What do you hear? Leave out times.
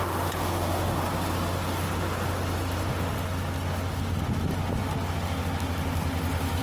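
Tractor engine running steadily under load while a manure spreader's vertical beaters spin, shredding and flinging fresh-cut grass out the back.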